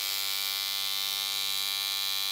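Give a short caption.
AC TIG welding arc on aluminium sheet from an EWM welder set to 80 amps.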